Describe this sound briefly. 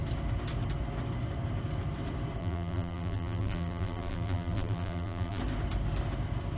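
Rubber-tyred automated people mover (Mitsubishi Crystal Mover) running along its guideway, heard from inside the car: a steady low rumble with a constant motor whine of several held tones, and frequent small clicks and rattles.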